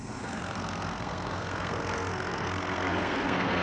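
Aircraft in flight: a steady rushing engine noise that grows gradually louder.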